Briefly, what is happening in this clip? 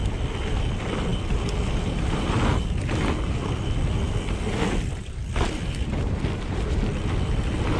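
Mountain bike riding through a dirt jump line.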